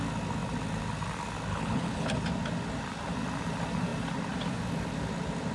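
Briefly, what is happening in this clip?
Diesel engine of a JCB backhoe loader running steadily under work, with a few sharp knocks spread through.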